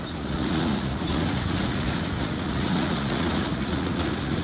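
Moving bus heard from an open side window: steady engine rumble mixed with tyre and wind noise as it drives along.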